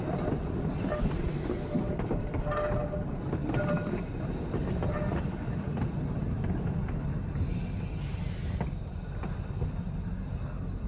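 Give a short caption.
Blackpool "Boat" tram car 606 running along the track: a steady low rumble of wheels and running gear, with frequent clicks from the rail joints.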